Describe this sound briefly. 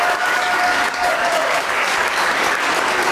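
Audience applauding steadily, dense clapping from many hands in a reverberant church.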